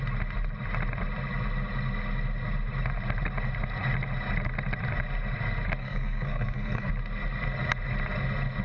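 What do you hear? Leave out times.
Vehicle engine running steadily while driving along a rough dirt track.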